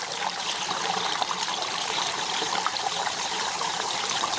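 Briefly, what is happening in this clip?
Steady trickle of running water with a fine crackle, even in level.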